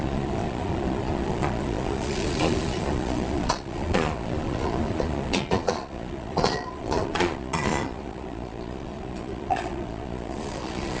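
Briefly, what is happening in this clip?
Commercial kitchen wok burners and exhaust hood running with a steady rush.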